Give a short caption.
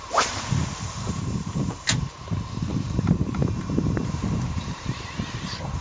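Wind and water around a small fishing boat, an uneven low rumble.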